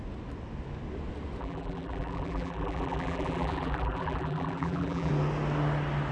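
A vehicle approaching and passing in street traffic: its noise builds over several seconds, with a steady low hum loudest about four and a half to five and a half seconds in.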